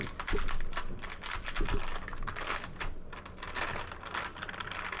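Foil trading-card pack wrapper crinkling and crackling in irregular bursts as it is pulled open by hand.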